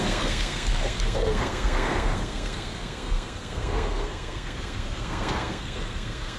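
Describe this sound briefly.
Wind buffeting the microphone over surf washing onto the beach.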